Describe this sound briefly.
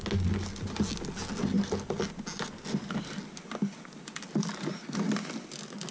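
Stiff clear-plastic clamshell packaging being pried and flexed by hand: a dense, irregular run of clicks, crackles and scrapes of hard plastic. The package is sealed tight and will not open.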